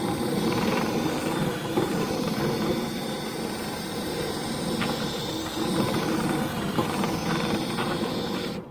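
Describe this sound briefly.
Cordless drill spinning a flexible dryer-vent cleaning rod inside a clogged rooftop dryer vent duct. It runs in a couple of short bursts.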